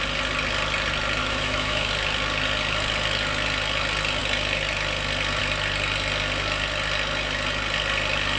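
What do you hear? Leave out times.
Engine driving a Frick circular sawmill, running steadily with a constant hum.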